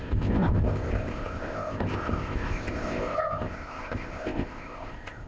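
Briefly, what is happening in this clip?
Canyon Spectral AL 6 mountain bike descending a muddy dirt trail at speed: tyre roar on wet ground, the bike rattling over roots and bumps, and wind on the microphone, with several brief steady-pitched squeals, likely from wet disc brakes.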